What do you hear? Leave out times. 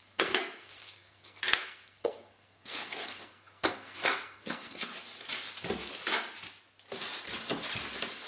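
Packaging being handled during an unboxing: a polystyrene foam box and plastic wrapping rubbing, crinkling and knocking as parts are lifted out, in irregular clicks and rustles.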